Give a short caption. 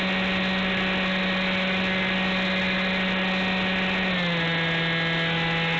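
Radio-controlled model airplane's motor and propeller, heard from a camera on board close to the prop.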